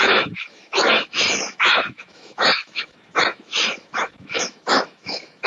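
A woman's rapid rhythmic breathing, sharp inhales and exhales in quick alternation at about two to three breaths a second: kundalini breath-work paced to quick side-to-side bends of the torso.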